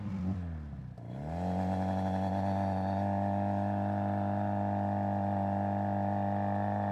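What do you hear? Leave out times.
Fire engine auxiliary pump running.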